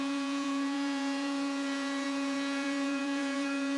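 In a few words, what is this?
router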